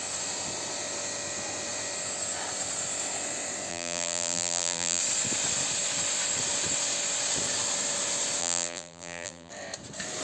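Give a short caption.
High-pressure jet washer running, a steady motor whine with water spray hissing onto a split-AC cross-flow blower wheel.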